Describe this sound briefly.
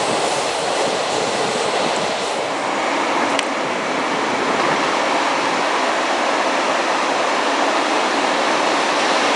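Freight trains passing on the rails, their wheels clattering over the rail joints.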